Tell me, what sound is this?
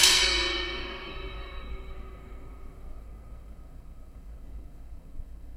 Sound effects > Objects / House appliances
Hitting metal staircase 5
Hitting the metal part of the staircase in my apartment building.
Echo, Metal, Metallic, Staircase, Stairs